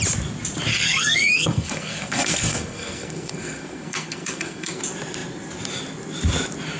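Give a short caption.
Handling noise and scattered clicks and knocks from a camera being carried around a room.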